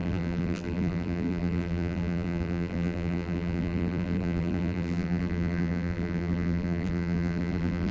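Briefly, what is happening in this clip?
Airliner cabin noise heard inside the passenger cabin: a steady jet-engine rumble with airflow as the plane rolls along the ground.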